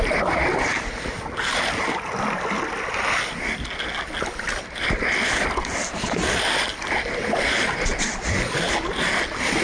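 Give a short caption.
Kayak paddling: paddle blades dipping into lake water with splashing and dripping, in uneven surges.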